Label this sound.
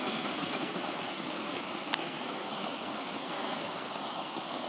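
firework fountain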